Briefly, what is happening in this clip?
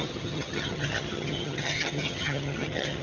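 Steady low hum of a 2GO ferry's engines as it docks.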